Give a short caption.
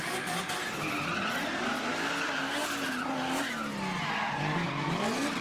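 BMW E46 drift car doing donuts.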